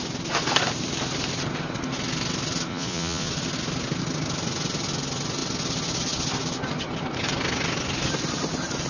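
Hand sanding of dried wood filler on a wooden tabletop with a sanding sponge: a continuous scratchy rubbing, back and forth.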